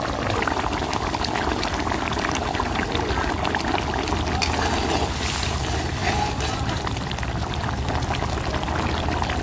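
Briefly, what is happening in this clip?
Fish curry gravy simmering in a metal karai over a wood fire.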